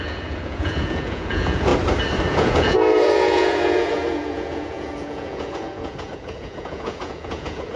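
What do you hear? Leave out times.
Amtrak passenger train sounding its horn as it passes.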